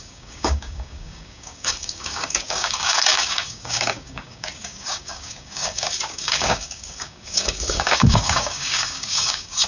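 Handling noise from a phone being moved and set in place: irregular rustling and scraping with scattered light clicks, and a heavier knock about eight seconds in.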